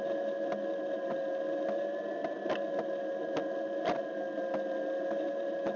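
Onewheel XR electric board rolling along a concrete sidewalk: the hub motor's steady whine over tyre noise, with quick regular clicks and two louder knocks about two and a half and three and a half seconds in.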